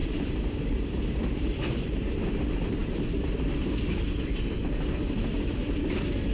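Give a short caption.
Freight train cars rolling past at close range: a steady rumble of steel wheels on rail.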